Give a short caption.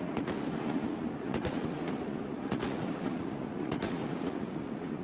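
Indoor fireworks bursting under a domed stadium roof.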